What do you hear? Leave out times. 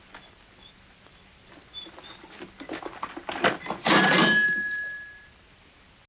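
An old mechanical cash register being worked, with a few soft clicks and clacks.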